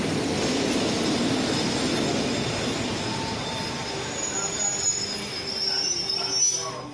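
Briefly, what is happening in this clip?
State Railway of Thailand passenger train drawing into the station.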